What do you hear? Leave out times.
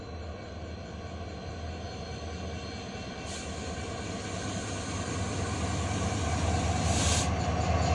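Several WDG4 diesel-electric locomotives hauling a goods train slowly past: a steady low engine drone with wheel and rail noise, growing louder as the locomotives come close and easing off afterwards.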